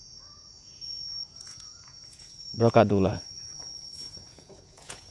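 Night insect chorus: a steady, unbroken high-pitched trill.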